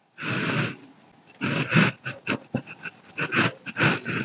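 One soft breathy hiss, then a run of short, irregular rustling noises, from a makeup powder brush being worked and from breath close to the microphone.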